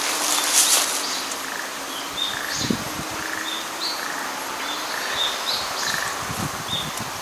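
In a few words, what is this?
bird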